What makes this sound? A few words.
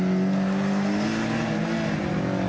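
race car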